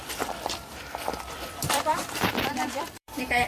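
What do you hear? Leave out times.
Footsteps on a paved outdoor path with open-air ambience and brief snatches of voices.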